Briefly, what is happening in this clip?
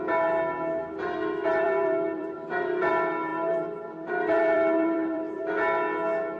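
Church bells of the basilica ringing for a funeral, struck over and over at an even pace, each stroke's ringing running into the next.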